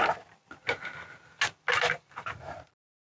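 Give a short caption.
A few clicks and knocks as the saw is handled.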